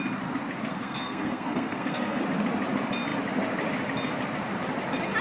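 A train running, a steady low rumble, with a short high ding repeating about once a second.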